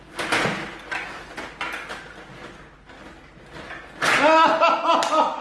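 Stiga table hockey game in play: several sharp plastic knocks and clacks as the rods, players and puck strike each other and the boards. A short voiced exclamation comes near the end.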